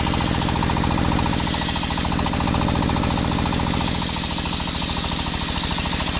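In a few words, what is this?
circular saw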